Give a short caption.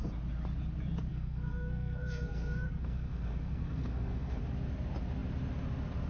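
Jeep Cherokee XJ engine running steadily at low revs as the Jeep crawls over rocks and mud.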